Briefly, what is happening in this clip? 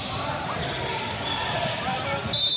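Basketball bouncing on a hardwood gym floor during play, with voices of players and spectators calling out over it.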